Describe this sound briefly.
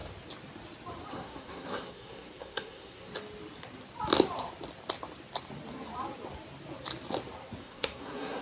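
Close-up eating sounds: a person chewing a mouthful of rice and fried food, with small wet clicks and a few louder bites.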